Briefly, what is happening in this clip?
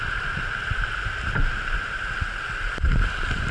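River water rushing and hissing past a drifting inflatable raft, with wind buffeting the microphone as a low rumble.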